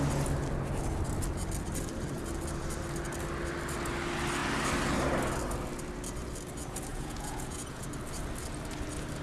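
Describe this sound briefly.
Road traffic passing close by: cars and minivans driving past one after another, with engine hum and tyre noise.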